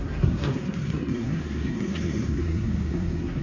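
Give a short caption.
Diesel engines of hydraulic excavators and a loaded articulated dump truck working, a steady low rumble.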